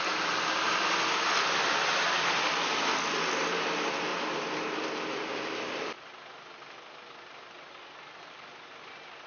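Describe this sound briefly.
Old Soviet-built ZIL-130 trucks driving past.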